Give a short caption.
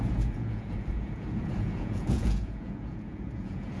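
Road and engine noise inside a moving Fiat car's cabin, a steady low rumble from the bridge's rough pavement.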